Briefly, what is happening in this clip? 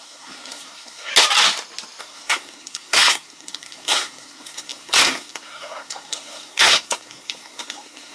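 Hammer driving nails.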